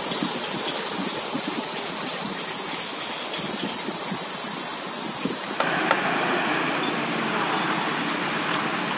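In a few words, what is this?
insects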